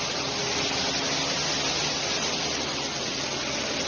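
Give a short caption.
Machinery of a biodegradable-plastic (PLA/PBAT-starch) pelletizing line running steadily: a loud, even hiss with faint steady hums underneath.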